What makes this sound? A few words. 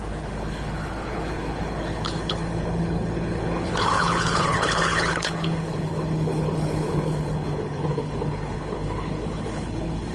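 fishing reel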